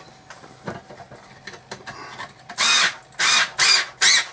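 Small cordless screwdriver driving a screw into the wooden plate rack in short pulses of the trigger: about four brief bursts, roughly two a second, starting a little past halfway.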